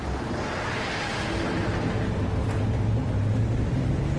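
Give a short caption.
Street traffic noise over a steady low hum.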